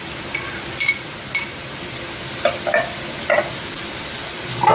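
A metal spoon clinks against a glass bowl about four times in quick succession as chopped dried red chillies are tipped into the pan. It is followed by a few duller knocks, the loudest near the end, over a faint steady sizzle of prawns frying in butter and oil.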